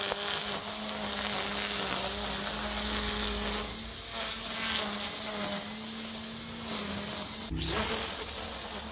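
Battery-powered string trimmer running steadily, its electric motor giving a held whine as the line cuts through long grass. The sound changes abruptly about seven and a half seconds in.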